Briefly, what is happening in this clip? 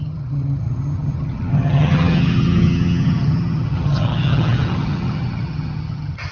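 Small car driving past.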